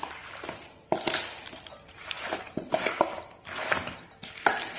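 Metal spoon stirring spice-coated chunks of galgal (hill lemon) in a stainless steel bowl: irregular scrapes and clicks of the spoon against the bowl, with the moist squish of the citrus pieces being turned over.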